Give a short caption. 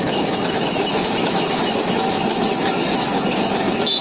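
Wooden-wheeled bullock cart rolling along a paved road, giving a steady rumbling rattle from its wheels and frame.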